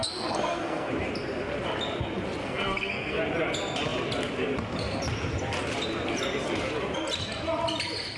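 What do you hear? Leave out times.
Basketball practice gym: balls bouncing on the hardwood floor with repeated sharp knocks, over a steady layer of indistinct players' voices, echoing in a large hall.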